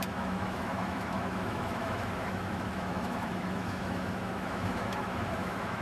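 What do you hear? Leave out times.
Steady engine and tyre noise inside the cabin of a moving car.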